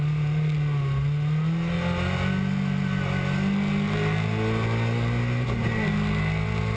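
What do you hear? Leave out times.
Rally car engine heard from inside the cabin, its revs climbing and dropping over and over as the car is driven hard around the circuit.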